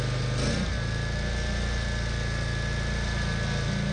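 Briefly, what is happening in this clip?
SCAG Tiger Cat II zero-turn mower's V-twin engine running.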